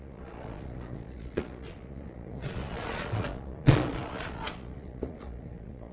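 Body filler being worked into a car's door gap with a spreader: a few short scraping strokes, with one sharp knock about halfway through.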